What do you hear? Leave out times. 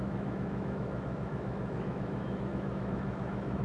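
Steady low drone of a ship's engine, a constant hum over a low rumble, with a rushing noise on top.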